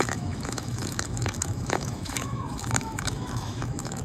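A whisk stirring thick pancake batter in a mixing bowl, working the wet ingredients into the dry, with irregular light clicks and wet stirring noises.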